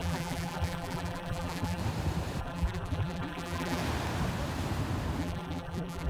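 Steady rush of wind and sea water, with wind buffeting the microphone as a low, fluttering rumble.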